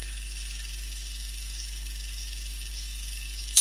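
Steady low electrical hum, with a single short click near the end.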